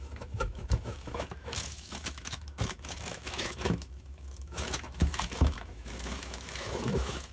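Clear plastic wrapping crinkling as wrapped packages are lifted out of a cardboard box and set down, with sharp clicks and knocks of the packages and box. It goes much quieter near the end.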